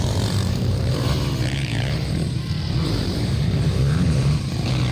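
Motocross dirt bike engine revving up and down as it rides past on the track, its pitch rising and falling with the throttle and loudest about four seconds in.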